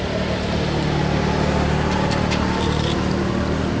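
An engine running steadily with a low, even hum, with a few faint clicks over it.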